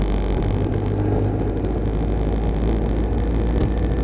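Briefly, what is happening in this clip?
BMW K1200LT motorcycle riding along: its inline four-cylinder engine runs as a steady low drone under road and wind noise, picked up by a camera mounted low on the bike's fairing.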